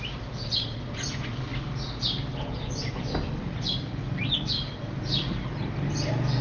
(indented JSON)
{
  "title": "安岐, Jinning Township - Small villages",
  "date": "2014-11-03 09:06:00",
  "description": "Birds singing, Wind, Small villages\nZoom H2n MS+XY",
  "latitude": "24.46",
  "longitude": "118.33",
  "altitude": "17",
  "timezone": "Asia/Taipei"
}